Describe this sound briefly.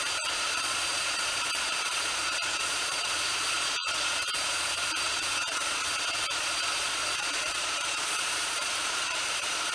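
Cordless drill running steadily at speed, driving a line despooler that winds old 20 lb monofilament off a large Shimano reel spool: a steady high motor whine.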